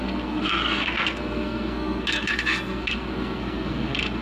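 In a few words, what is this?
air blow gun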